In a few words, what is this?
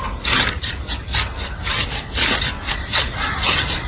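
servo motor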